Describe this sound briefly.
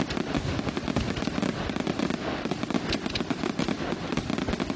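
Aerial firework shells bursting in a dense, continuous barrage.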